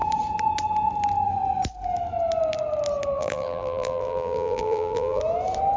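Distant emergency vehicle siren, sounding for a mountain fire, wailing: a long held tone that slowly falls in pitch from about half a second in, then swings quickly back up near the end. A campfire crackles and pops with sharp snaps through it.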